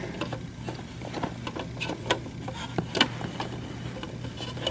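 Scattered light clicks and ticks of a plastic dash-kit bracket and small screws being handled while a screw is started by hand, over a steady low hum.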